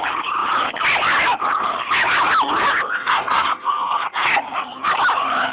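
Two miniature pinschers fighting over a bone: a loud, continuous high-pitched dog scuffle full of quick rising and falling cries and frequent sharp clicks, which cuts off abruptly at the end.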